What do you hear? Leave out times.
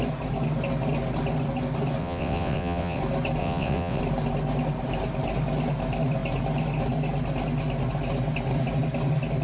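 Classic Chevrolet C10 pickup's engine running at a steady idle through its exhaust.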